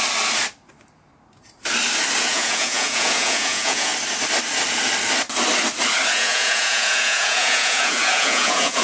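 Garden hose spray nozzle jetting water onto a screen-printing screen to rinse it: a steady hissing spray that stops for about a second near the start, then runs on.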